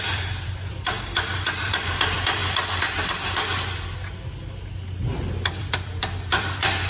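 Sharp metallic ticks or taps, evenly spaced at about three and a half a second, in runs of several with short pauses between, over a steady low hum.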